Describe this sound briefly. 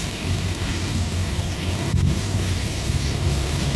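Diced chocho (chayote) and carrots with thyme and herbs sizzling in oil in a frying pan: a steady hiss with scattered pops.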